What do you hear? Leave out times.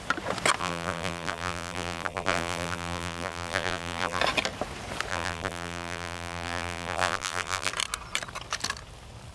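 Wooden spatulas stirring a big steel tray of shellfish and seafood.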